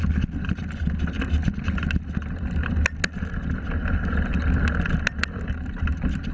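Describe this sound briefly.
Mountain bike descending a dirt singletrack at speed: wind buffeting the on-bike microphone and tyre noise on the dirt.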